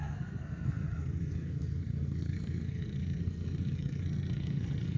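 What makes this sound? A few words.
rooster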